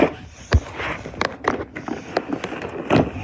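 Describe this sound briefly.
Cardboard box being handled: rustling and scraping, with a few sharp taps and knocks.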